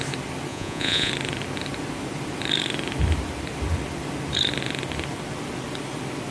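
Turkish Angora kitten purring faintly in three short bouts about a second and a half apart. Two soft low thumps come in the middle.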